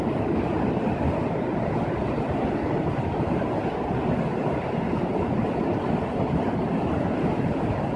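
Shallow mountain river rushing over rocks and small rapids: a steady, even rush of water.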